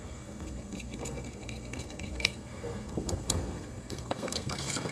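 Large tailor's shears cutting through wool suit-trouser fabric on a cutting table, with faint crunching snips and small sharp clicks of the blades. Then come a few light knocks and clicks as the tools are handled on the table.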